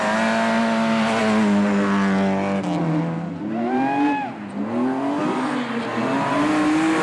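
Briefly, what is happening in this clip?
Rally car engines being driven hard around a muddy dirt track, one car after another. The revs climb and fall again and again through gear changes and lifts.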